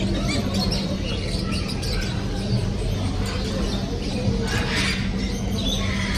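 Many caged small parrots, cockatiels and lovebirds, chirping and squawking with overlapping short calls, over a steady low hum.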